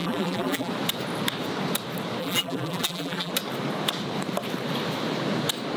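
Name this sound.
hatchet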